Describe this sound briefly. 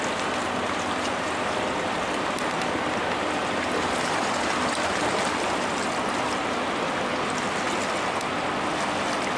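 Steady rush and splash of water at a large container ship's bow: the bow wave breaking along the hull and a discharge of water pouring from a hull outlet into the sea.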